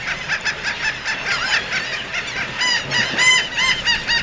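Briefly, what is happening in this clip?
A dense, continuous chorus of laughing gulls calling, many rising-and-falling calls overlapping without a break.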